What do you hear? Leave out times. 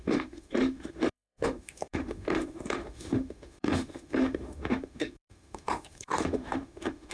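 Close-up chewing and biting of a crumbly white block.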